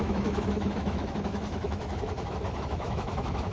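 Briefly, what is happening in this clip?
Narrow-gauge steam locomotive running close by.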